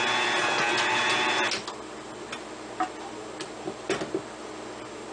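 KitchenAid Classic tilt-head stand mixer running steadily as it beats soft cookie dough, switched off abruptly about one and a half seconds in. A few light clicks and knocks follow as the mixer head is tilted back and the beater is handled, the sharpest about three and a half seconds in.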